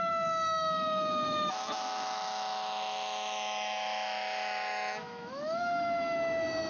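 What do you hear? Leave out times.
Fire apparatus sirens on a Code 3 run. A siren spins up quickly and winds down slowly in long wails.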